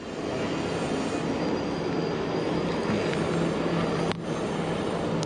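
Large lorry driving past close by: a loud, steady rush of heavy engine and tyre noise, with a sharp click about four seconds in.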